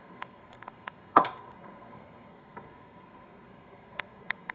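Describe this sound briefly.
Scattered sharp clicks and knocks over a steady low hiss.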